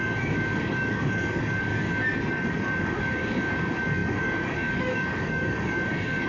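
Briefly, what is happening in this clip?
Coal hopper cars of a BNSF freight train rolling past a grade crossing: a steady rumble and clatter of wheels on rail, with a steady high-pitched tone throughout.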